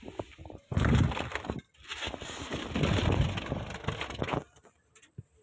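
Crackling and rubbing handling noise from dry grass nesting and a clay nest pot brushing close against the microphone. It comes in two stretches with a few knocks, starting about half a second in.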